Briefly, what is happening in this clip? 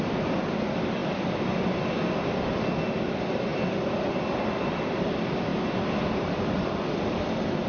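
Steady airport apron noise: the even rumble of airliner jet engines idling and taxiing, with a faint steady high whine.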